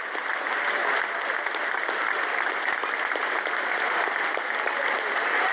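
Football stadium crowd applauding, with individual sharp hand claps from fans close by standing out. The applause swells slightly near the end.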